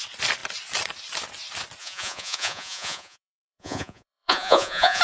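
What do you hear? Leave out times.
A person laughing.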